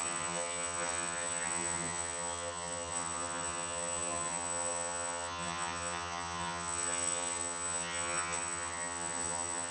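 Radio-controlled combat flying wing's motor and propeller whining as it flies, the pitch rising and falling as it passes back and forth.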